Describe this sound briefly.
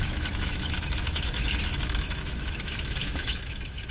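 Inside the cabin of a car driving on a rough gravel road: a steady engine and tyre rumble, with occasional knocks and rattles as the car goes over the uneven surface.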